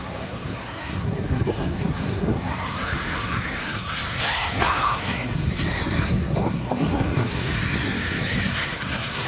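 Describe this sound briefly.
Radio-controlled truggies racing on a dirt track.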